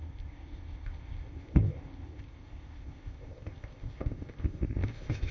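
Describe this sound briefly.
Sailing dinghy under way in choppy water: a steady low rumble of wind on a deck-mounted microphone and water rushing past.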